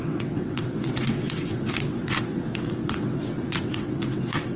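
Small plastic clicks and taps from a toy crash-test-dummy action figure and its pop-off parts being handled, irregular, with one sharper click near the end.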